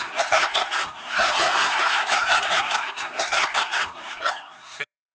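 High-pitched snickering laughter in quick repeated syllables, cutting off abruptly about five seconds in.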